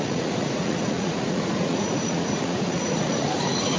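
Steady rushing of flowing river water, with a faint, thin, high steady whine over it.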